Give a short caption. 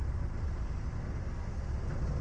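Van's RV-12 light aircraft's Rotax 912 four-cylinder engine and propeller running steadily, heard from inside the cockpit over rushing air noise.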